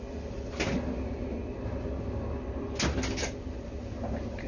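Steady low rumble of a KTX high-speed train running, heard inside the carriage. A single knock comes about a second in, and a quick run of knocks follows about three seconds in.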